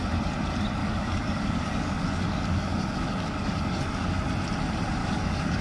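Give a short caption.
Diesel engine of a 6x6 airport fire truck running steadily as it drives slowly and sprays water from its bumper nozzles.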